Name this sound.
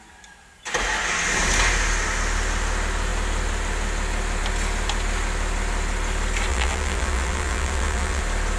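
diesel engine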